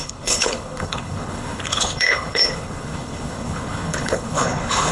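Dry multani mitti (Fuller's earth) clay slabs being worked with a knife: a series of sharp clicks and clinks, some with a brief ringing, as pieces snap and the blade knocks against them. Softer crumbling follows near the end.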